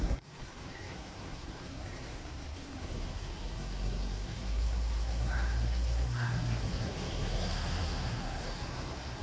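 A vehicle engine running with a steady low hum, and a single sudden thump about half a second in.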